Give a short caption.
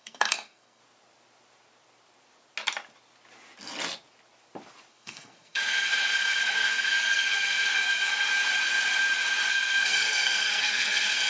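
Band saw running and cutting through a thick block of wood, a steady whine whose pitch shifts a little as the blade works through the cut.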